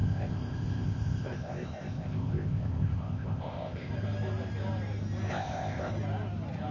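Race car engine idling steadily with a low, even hum, while people talk over it.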